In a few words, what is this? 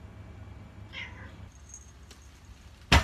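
cat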